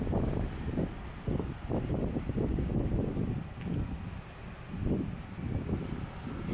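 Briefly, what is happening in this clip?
Gusty wind buffeting the microphone in uneven surges, mixed with road traffic passing on the street alongside.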